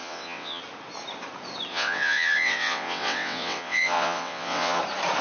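Boat trailer carrying a drift boat being backed down a rough, rocky bank to the water's edge. There are knocks and clatter, a wavering squeal about one and a half seconds in, and shorter squeaks about three and a half seconds in and again at the end.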